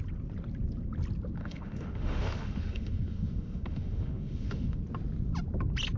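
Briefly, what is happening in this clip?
Wind rumbling on the microphone over water lapping against a fishing kayak.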